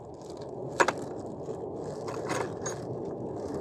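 A plastic zip bag crinkling as small metal sockets and tool pieces are rummaged inside it, with a sharp metal clink about a second in and a few lighter clicks in the middle.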